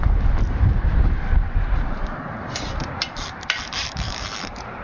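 Fishing reel being handled and cranked, its mechanism giving a run of sharp clicks in the second half, over heavy wind buffeting the microphone.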